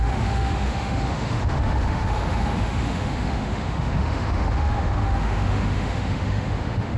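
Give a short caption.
Steady distant road traffic noise.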